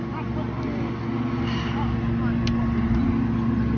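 A steady motor hum holding one low pitch, with faint distant voices over it and a single sharp click a little past halfway.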